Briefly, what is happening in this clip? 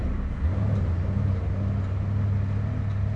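Motor vehicle engine running.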